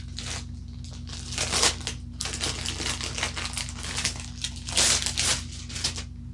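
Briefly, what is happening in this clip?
Crinkling and tearing of the wrap around a rolled diamond painting canvas as it is peeled open and the canvas unrolled.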